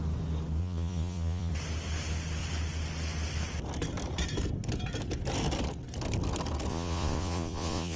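Boat motor running steadily while under way, a low hum with wind and water rushing over it; the sound changes abruptly about one and a half and three and a half seconds in and again near the end.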